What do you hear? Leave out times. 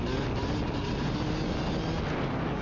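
Dirt bike engine running steadily.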